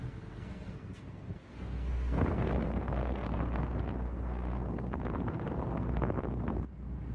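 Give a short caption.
Saijo Denki air conditioner's outdoor unit running with a steady low hum.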